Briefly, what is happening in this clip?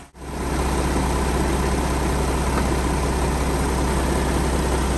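Car engine idling steadily, heard from under the car while the automatic transmission fluid warms to about 40–45 °C for a level check.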